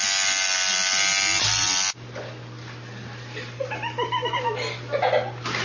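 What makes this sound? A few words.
electric motor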